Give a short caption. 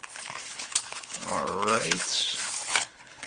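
Cardboard and plastic packaging of a trading-card intro pack rustling and crinkling as the box is opened and its contents pulled out, in many quick irregular handling noises.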